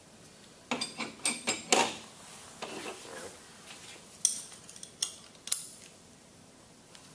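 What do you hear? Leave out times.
Stainless steel pump parts and tools being handled on a tabletop during disassembly: scattered sharp metal clinks and knocks, several in quick runs.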